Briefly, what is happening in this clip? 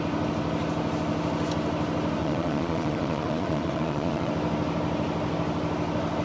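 A steady machine hum with a constant low drone.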